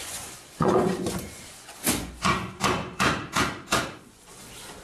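A hand tool rapping on a wicker willow basket being woven: six sharp knocks in quick succession, a little over two a second, after a single duller thud about a second in.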